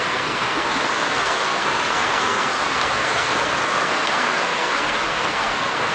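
Creek water flowing steadily over a shallow riffle, an even rushing sound.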